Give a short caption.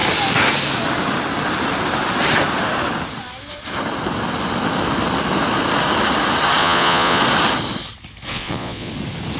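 Black Cat "Airport" novelty ground firework going off: a spark fountain hissing and crackling in several stages with brief pauses.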